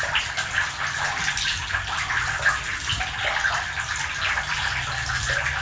Sound effects > Natural elements and explosions
parking lot drain
recording of water flowing beneath a grate in a parking lot after a rain shower. Recorded from my iphone
drain, rain, water